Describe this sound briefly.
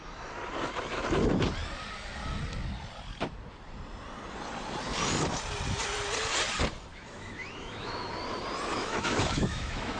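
Brushless electric RC truck being driven hard: its motor whine rises and falls again and again as it speeds up and backs off, with surges of tyre and gravel noise.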